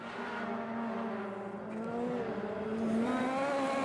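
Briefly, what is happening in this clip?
Turbocharged four-cylinder rally cars at full throttle on a stage, engine pitch climbing and dropping sharply with quick gear shifts as each car passes.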